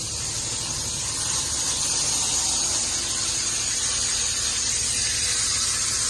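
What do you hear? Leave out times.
Steady rushing noise with a low hum underneath, even in level throughout.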